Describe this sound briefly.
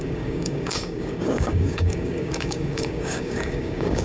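Scattered light clicks and knocks of a wooden toy car being pushed over a wooden train track.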